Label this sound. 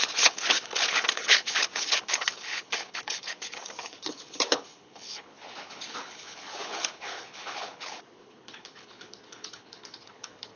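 scissors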